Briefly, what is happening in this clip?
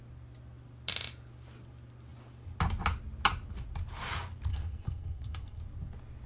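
Scattered clicks and taps of a screwdriver working screws out of a plastic keyboard's back panel, with small metal screws clinking as they drop onto the desk, over a low rumble of handling on the desk.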